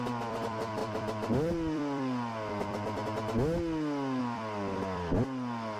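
Carbureted TM SMR 300 two-stroke single-cylinder supermoto engine through its stock HGS exhaust, blipped three times: each rev jumps up sharply and then falls away slowly back toward idle.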